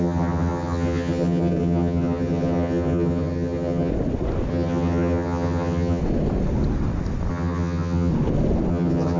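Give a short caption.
Wind buffeting the microphone of a camera on a moving bicycle.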